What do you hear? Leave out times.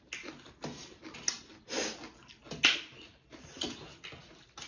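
Close-miked eating by hand: wet chewing and mouth smacks, with fingers working rice and pork on brass plates, heard as an irregular string of short clicks and squelches.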